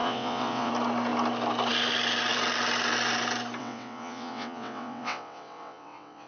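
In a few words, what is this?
drill press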